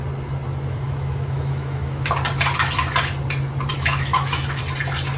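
Billie razor scraping through long, lathered armpit hair: a run of quick scratchy strokes starting about two seconds in, over a steady low hum.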